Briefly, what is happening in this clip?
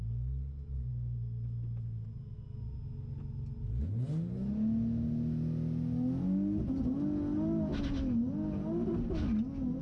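Vortech-supercharged Nissan 350Z engine heard from inside the cabin making a drag-strip pass. It rumbles low and uneven at the line.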